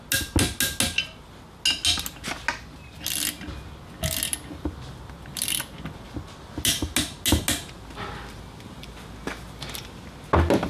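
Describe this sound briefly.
Ratcheting torque wrench clicking in short runs of quick clicks, again and again, as the motor's mounting nuts are tightened to 15 foot-pounds.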